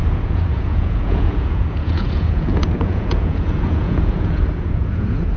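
Steady low rumble of wind on the microphone and sea waves at a rocky shore, with a few faint clicks a little past one and a half and two and a half seconds in.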